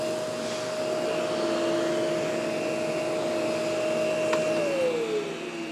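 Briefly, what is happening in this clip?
Canister vacuum fitted with a battery-powered EBK 360 DC power nozzle, running on carpet.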